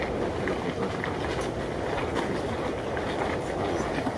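Steady rushing outdoor noise with scattered light clicks and crunches.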